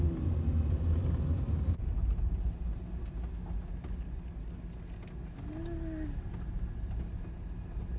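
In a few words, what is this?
car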